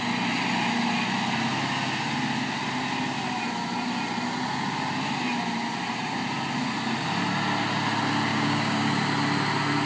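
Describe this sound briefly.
Caterpillar 245 hydraulic excavator's diesel engine running steadily while it digs, its note shifting a little as the hydraulics take the load of the boom and bucket.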